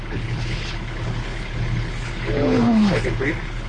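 A man groans in pain from a broken leg: one falling moan about two and a half seconds in, trailing into a few short breaths of voice, over a steady low hum.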